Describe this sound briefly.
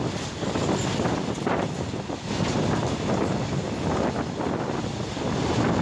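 Steady rushing noise of a freight train's covered wagons passing close alongside a moving passenger train, with wheel and rail noise from both trains and wind buffeting the microphone.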